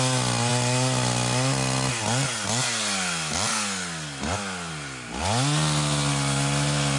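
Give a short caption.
Two-stroke chainsaw cutting wood at full throttle, holding steady under load.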